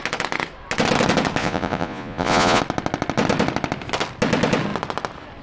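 Rapid automatic gunfire from military automatic weapons firing blanks. It comes in four long bursts of quick, closely spaced shots, with brief pauses between them.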